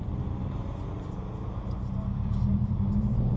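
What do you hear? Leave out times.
A car's engine and exhaust running as the car drives off, picked up close by a camera mounted on its body.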